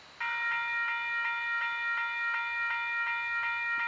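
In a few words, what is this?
train horn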